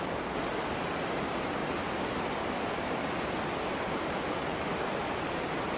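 Steady rushing noise of flowing water, with about ten faint, very high, short chirps in the middle stretch.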